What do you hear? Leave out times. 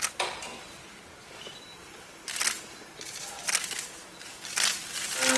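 A few scattered faint clicks and knocks.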